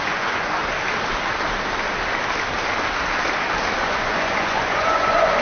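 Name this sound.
audience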